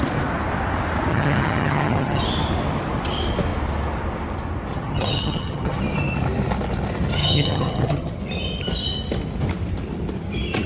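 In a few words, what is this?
birds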